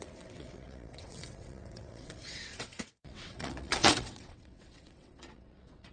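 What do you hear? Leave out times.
Handling noise while restocking a snack vending machine.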